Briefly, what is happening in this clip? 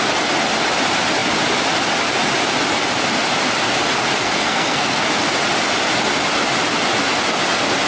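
A waterfall pouring into a plunge pool, with the creek running over rocks below it: a steady, unbroken rush of water.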